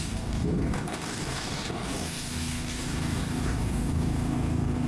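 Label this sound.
power tool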